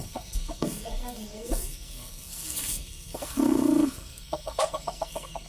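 Rooster clucking: a few soft, wavering clucks in the first second, then one louder call about three and a half seconds in, with scattered light clicks in between.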